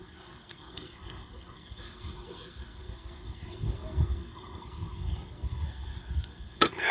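A man drinking from a bottle close to a microphone: faint low gulps, about two a second, then a sharp click and a short breath or vocal sound as he stops.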